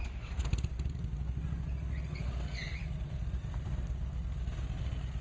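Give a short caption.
Motorcycle-and-sidecar rig running at low speed, its engine giving a steady low rumble as it circles and pulls away.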